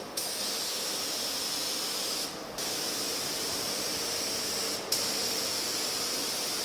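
Compressed-air paint spray gun hissing steadily as it lays down clear coat. The hiss stops briefly three times, between passes.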